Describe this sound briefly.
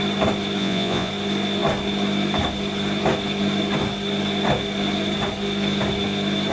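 Bosch Maxx 5 front-loading washing machine in its wash cycle, the drum turning laundry over: a steady motor hum with a high whine, and frequent soft knocks as the wet clothes drop inside the drum.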